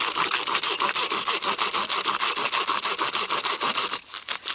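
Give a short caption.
Rusty handsaw rasping back and forth in quick strokes through a trading card in a clear plastic holder.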